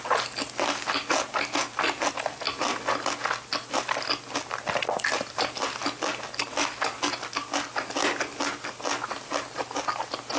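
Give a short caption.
Close-miked crunchy chewing of cucumber kimbap with boiled pork and kimchi. There is a quieter pause.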